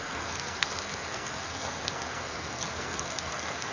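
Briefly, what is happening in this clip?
Steady rain falling, an even wash of noise with scattered sharp taps of individual drops hitting a surface.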